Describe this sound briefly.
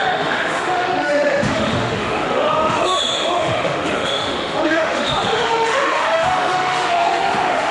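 Basketball game in a gymnasium: a ball bouncing on the hardwood court and sneakers squeaking a few times, under a steady din of indistinct voices from crowd and players, echoing in the large hall.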